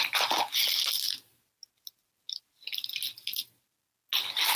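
Plastic toy trowel scraping and scooping dirt in a plastic tub: a quick run of short gritty scrapes in the first second and a half, then a few fainter ones, and more scraping just before the end.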